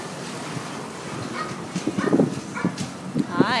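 African grey parrot vocalizing: a few short low sounds, then a high pitched call near the end that rises and falls.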